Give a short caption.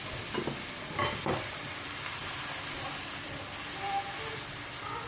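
Thin pancake batter sizzling in butter in a non-stick frying pan, with a few light clicks as batter is ladled in and the pan is tilted.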